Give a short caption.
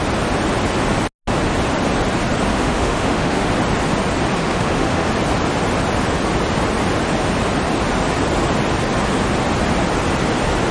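Steady rushing water, a dense even hiss with no change in pitch or rhythm.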